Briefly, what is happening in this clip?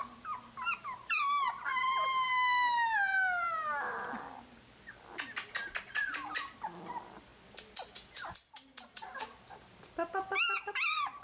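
Sixteen-day-old collie puppies whining and yipping.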